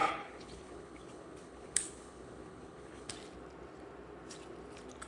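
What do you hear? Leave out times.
Slime being handled out of a plastic tub: a series of sharp clicks and pops from the tub and sticky slime.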